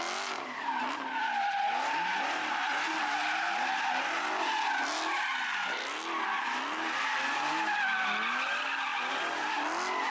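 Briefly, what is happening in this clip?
Car tires squealing in long, continuous skids, wavering in pitch, over engines revved hard again and again.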